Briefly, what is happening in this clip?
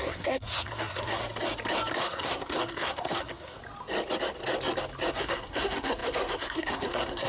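Coconut half grated by hand, the white flesh scraped against a grater in rapid, rhythmic rasping strokes, with brief pauses.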